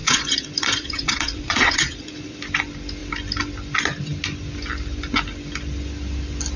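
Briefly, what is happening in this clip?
Hard plastic toy casing handled: irregular clicks and taps with several longer scrapes as a blade tip works at the battery-cover screw of a small plastic toy washing machine and the cover is pried off.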